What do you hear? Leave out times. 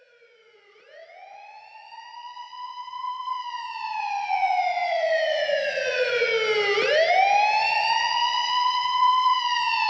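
Police siren wail in a hard techno track.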